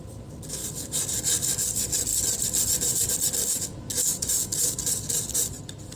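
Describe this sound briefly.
A cleaning tool scrubbing the surface of an HP EliteBook 840 motherboard, clearing the solder residue where a shorted capacitor was removed.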